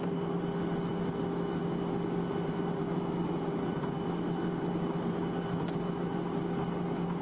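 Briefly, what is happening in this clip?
Boeing 737-800 cabin noise in flight, heard from a window seat over the wing: the steady drone of its CFM56-7B jet engines and the rush of air over the fuselage. A constant low hum runs beneath a fainter high whine.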